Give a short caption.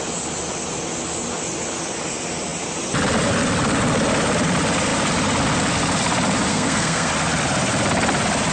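Sikorsky H-60 Black Hawk–family helicopters flying overhead.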